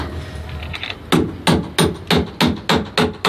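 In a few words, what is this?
hammer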